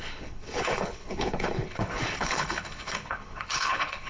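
Irregular light clicks and knocks of bolts and metal parts being handled while an intake manifold is refitted.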